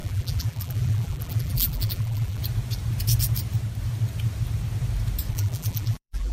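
A chipmunk handling and nibbling food on a wire-mesh floor: faint, scattered clicks and scratches over a steady low hum.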